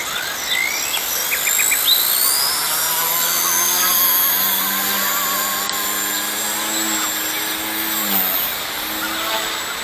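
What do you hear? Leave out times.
XK K130 RC helicopter's brushless motors spinning up on a 3D-printed main gear.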